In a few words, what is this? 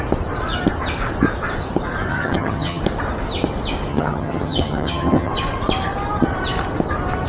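footsteps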